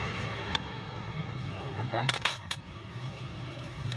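Thin plastic bag crinkling and a few sharp clicks of metal serving tongs as fried donuts are bagged, with the loudest cluster about two seconds in, over a steady hum of street traffic.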